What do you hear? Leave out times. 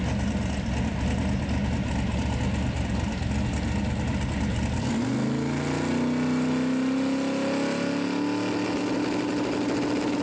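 Drag-racing Chevy S10 pickup's engine running loud and steady, first heard from inside the caged cab.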